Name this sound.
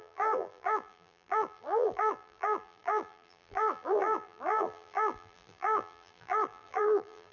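hound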